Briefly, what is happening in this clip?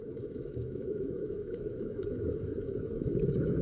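Underwater noise picked up by a diving camera.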